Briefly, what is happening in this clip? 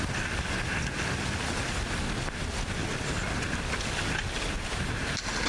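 Wind buffeting the microphone over water rushing along the hull of a ngalawa outrigger sailing canoe under way.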